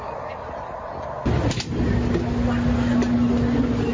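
Street traffic noise at a bus stop, then after a cut about one and a half seconds in, the louder low rumble of a city bus being boarded. A single steady tone is held for about two seconds near the end.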